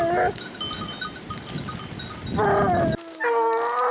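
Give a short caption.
Boar-hunting scent hounds baying on the trail: several drawn-out calls whose pitch bends and falls, in separate bouts. These are the hounds giving tongue as they work the scent line of a wild boar.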